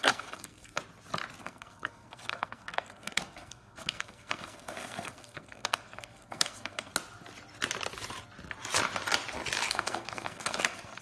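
Stiff plastic snack pouch of crackers crinkling in irregular crackles as it is handled and pulled open.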